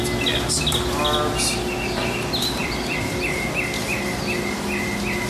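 Small birds chirping, one giving a run of short repeated chirps about three a second, over a steady low background hum.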